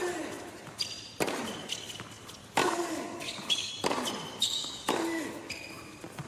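Tennis rally on an indoor hard court: a racket strikes the ball and the ball bounces on the court, sharp hits every half second to a second. Short high shoe squeaks and a grunt after some of the strokes.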